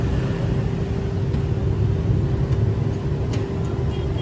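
Steady street noise: a low rumble of passing motor traffic with a constant hum running through it, and a few light clicks scattered through the middle.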